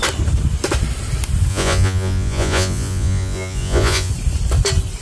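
Wood fire crackling in a stainless-steel camp stove, with sharp irregular pops every half second or so over a low steady rumble.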